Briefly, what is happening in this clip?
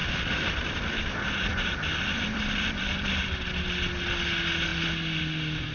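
Motorcycle ridden at road speed, heard through heavy wind rush on a rider-mounted camera. Under the wind.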